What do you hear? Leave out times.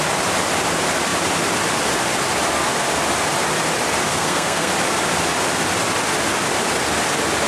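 Loud, steady rushing of pumped water pouring through water-park play features, an even hiss with no breaks.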